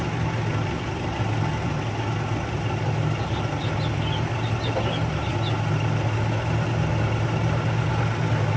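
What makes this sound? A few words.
truck engine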